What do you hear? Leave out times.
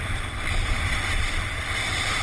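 Wind rushing over an action camera's microphone while a snowboard slides down a groomed slope, a continuous hiss of the board over snow with low buffeting underneath.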